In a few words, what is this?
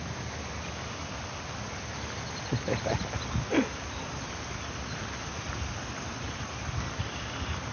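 goose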